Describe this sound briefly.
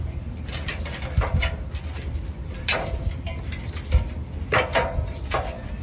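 Scattered knocks and clanks from an aluminium extension ladder as someone steps down its rungs.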